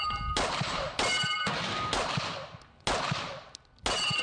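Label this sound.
gunshot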